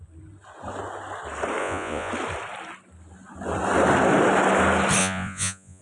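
Small sea waves washing up on the shore in two surges, the second louder, with wind buffeting the microphone. Two sharp clicks near the end.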